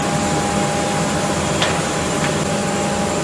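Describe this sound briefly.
Steady whirring hum of a parked airliner's air and power systems at the gate, with a few faint clicks.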